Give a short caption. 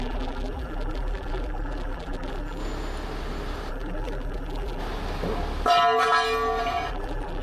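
Heavy rotator tow trucks' diesel engines running steadily with a low rumble.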